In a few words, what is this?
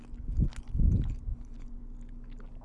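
chewing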